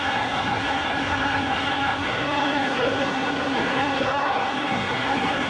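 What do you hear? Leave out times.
Micronair AU500 rotary atomizers spinning on a spray-calibration stand: a steady motor-like whine with several held pitches over a rushing hiss of air and spray.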